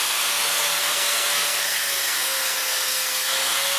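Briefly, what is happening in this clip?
Cordless drill drilling into wooden boards.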